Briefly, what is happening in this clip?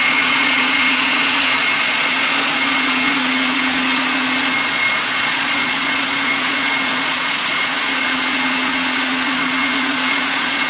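Electric spindle of a robot-arm CNC router spinning at high speed as its cutter mills a block of EPS foam: a steady whine over a continuous rushing hiss.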